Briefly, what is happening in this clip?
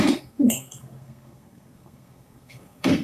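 Darts hitting a Winmau Dart Dock miniature dartboard hung on a wall bracket.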